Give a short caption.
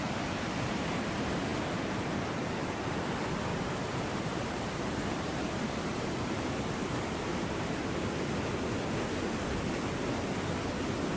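Steady rushing roar of the flooded Huron River's whitewater rapids, swollen over its banks by rain and snowmelt.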